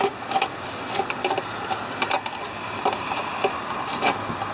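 Light knocks and clicks, about ten at uneven intervals, as a plastic funnel is set into the oil filler hole on a diesel engine's metal rocker cover and shifted into place.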